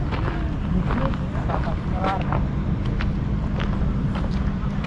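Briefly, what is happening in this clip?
Footsteps of a person walking on a gravel path over a steady low hum, with people talking in the background.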